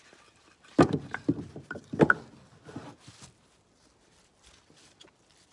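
Short lengths of dry dead wood dropped onto a pile, clattering in several hard knocks over about a second and a half, followed by faint footsteps.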